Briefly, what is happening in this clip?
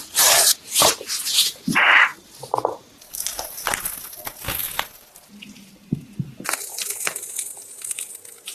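Close-up food-handling sounds of soft, sticky mochi dough being worked by gloved hands: irregular squishing and tearing bursts as the dough is pulled apart, cut and wrapped.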